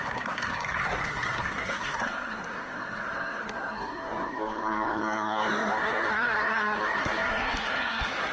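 Radio-controlled model boats on the water. For about the first two seconds there is splashing water close by over a low hum. Then comes the steady whine of a model boat's electric motor, growing louder as the boat passes close.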